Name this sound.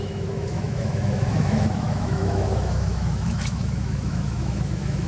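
vehicle engine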